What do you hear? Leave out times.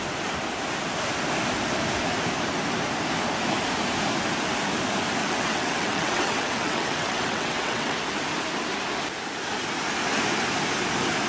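Steady, even rushing noise with no distinct events, and a faint steady hum underneath.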